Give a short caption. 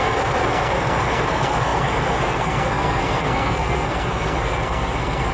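Class 14 diesel-hydraulic locomotive's Paxman Ventura diesel engine running steadily and loud as the locomotive moves slowly along the platform.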